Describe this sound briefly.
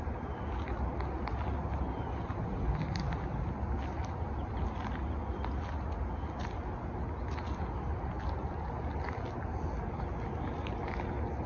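Steady low outdoor rumble with faint scattered ticks throughout.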